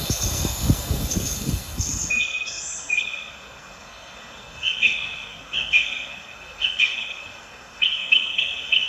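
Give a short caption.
Small birds calling in many short, high chirps that come in quick runs.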